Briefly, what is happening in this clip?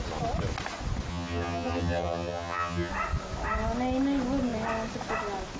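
A dog barking repeatedly over people talking in the background.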